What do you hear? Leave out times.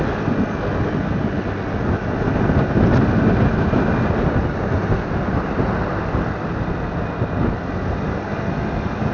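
Motor scooter riding along a town street: the engine hums at a steady pitch under road noise and wind on the microphone.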